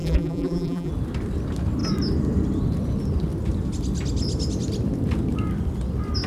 Ford, Laverstock, UK - 024 Birds and rain
Salisbury, UK